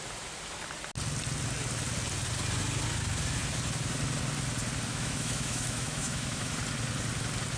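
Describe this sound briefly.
A vehicle engine running steadily with a low, even note.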